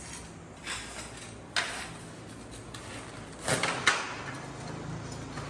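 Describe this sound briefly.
Loose ceramic tile offcuts clinking and clattering against each other as they are handled and packed into a paper cement bag, about ten sharp, irregularly spaced clinks.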